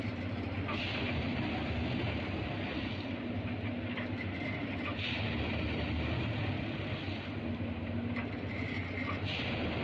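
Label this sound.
track machine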